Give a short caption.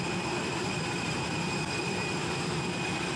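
Aircraft jet turbine running steadily: a continuous loud rush with a constant high whine.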